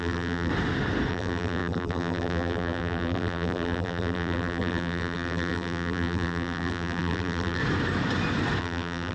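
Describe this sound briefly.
Mobile tracked rubble crusher running steadily: its diesel engine drones under a constant rattle of brick and concrete rubble going through the vibrating spring-mounted feeder, with an excavator working right beside it.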